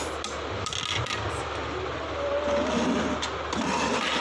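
Plastic toy pieces being handled and fitted together: scattered light clicks and scraping, with a louder rustling scrape near the end.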